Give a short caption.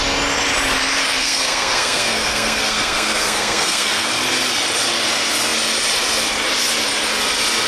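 Super stock diesel pulling tractor running flat out under full load as it drags the sled, a dense, loud engine note.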